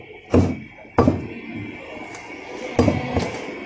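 Butcher's cleaver chopping meat on a wooden log chopping block: two sharp chops about half a second apart early on, then another about three seconds in.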